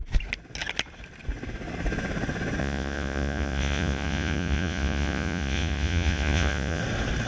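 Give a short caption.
Helicopter hovering close overhead.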